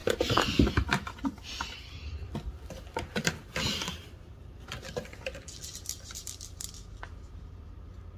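Cat clawing and scrambling on a sisal-rope scratching post: scratchy rasps mixed with quick taps and knocks, busiest in the first four seconds, then thinning out to a few scattered clicks.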